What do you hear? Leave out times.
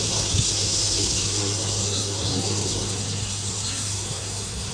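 Outdoor pond ambience.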